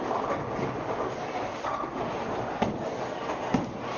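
Busy bowling alley: a steady rumble of bowling balls rolling down many lanes, with sharp clatters of pins being struck, the two loudest near the end.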